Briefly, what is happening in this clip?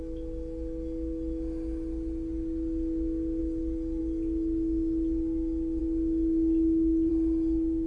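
Crystal singing bowls sung with a wand.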